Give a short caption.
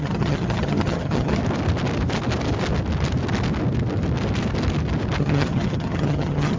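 Steady wind rushing over the microphone of a camera on a moving motorcycle, with the motorcycle's engine and road noise running underneath.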